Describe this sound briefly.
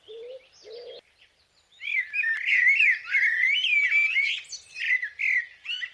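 Birds chirping and twittering.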